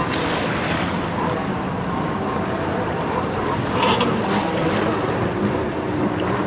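Stand-up jet ski engines running at speed across the water, a steady distant drone under wind noise on the microphone.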